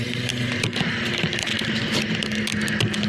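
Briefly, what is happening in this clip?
Stiff clear plastic blister packaging crackling and clicking as it is pried and peeled away from its cardboard backing.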